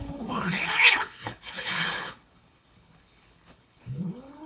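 Cats squabbling: short yowls and a hiss in the first two seconds, then, near the end, a long low yowl starts, rising in pitch and then holding.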